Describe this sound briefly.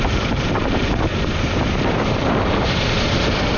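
Kawasaki Ninja 650's parallel-twin engine running steadily while riding at moderate speed, mixed with wind noise on the microphone.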